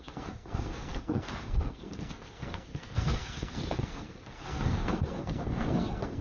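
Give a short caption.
Large cardboard shipping box being handled and opened: flaps flexing and scraping, rustling, and irregular knocks and thumps.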